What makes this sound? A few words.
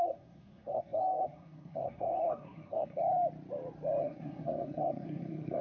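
dove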